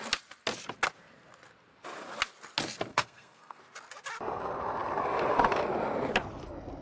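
Skateboard wheels rolling on concrete, broken by several sharp clacks of the board popping and landing. The rolling grows louder about four seconds in.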